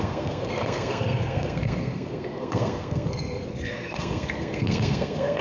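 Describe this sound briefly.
Badminton rackets striking the shuttlecock during a rally.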